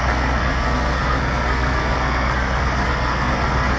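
Heavy truck's diesel engine running steadily, a low even drone with no changes in speed.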